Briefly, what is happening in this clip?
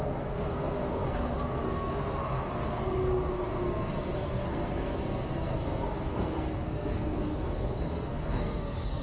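Singapore MRT North East Line train heard from inside the carriage in a tunnel: a steady rumble of wheels on rail with a high motor whine that falls slowly in pitch as the train slows toward the next station.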